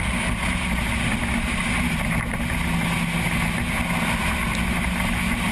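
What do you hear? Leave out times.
Formula Vauxhall Junior racing car's engine heard from on board under hard acceleration, its pitch rising again and again and dropping back as it is driven up through the gears.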